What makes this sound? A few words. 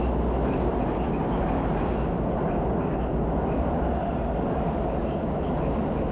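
train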